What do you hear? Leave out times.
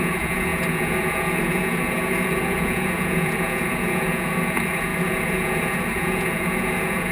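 Case IH tractor's diesel engine running under load as it pulls a field cultivator across the field. A steady drone, even in pitch and level throughout.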